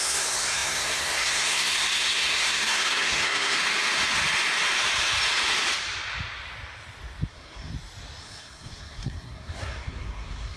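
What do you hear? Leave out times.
Peppercorn A1 Pacific steam locomotive 60163 Tornado blowing off steam.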